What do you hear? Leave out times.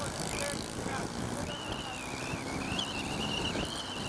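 Traffic noise from cars and motorcycles on a highway, picked up from a moving vehicle.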